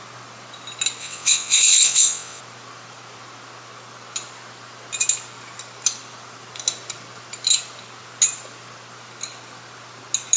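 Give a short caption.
Cast metal pieces of a Hanayama Seahorse puzzle clinking and clicking against each other as they are turned and slid in the hands: scattered light taps with a short metallic ring.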